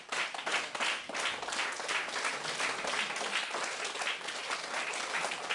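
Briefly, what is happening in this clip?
Audience applause.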